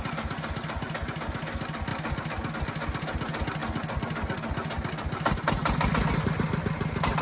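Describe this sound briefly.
A single-cylinder Chinese diesel engine of about 25 hp runs steadily, driving a belt-driven air compressor.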